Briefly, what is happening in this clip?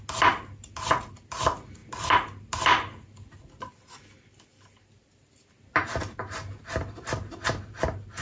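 Kitchen knife chopping garlic on a wooden cutting board: a handful of slower, louder strikes first.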